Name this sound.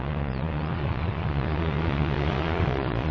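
jet engine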